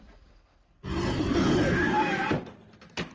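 A leather suitcase rattling and knocking from inside as something in it stirs: a sharp click near the start, about a second and a half of dense rattling in the middle, and another sharp click near the end.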